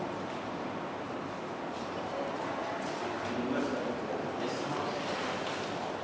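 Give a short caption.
Indistinct voices of several people talking at once in a room, a steady murmur with no single clear speaker.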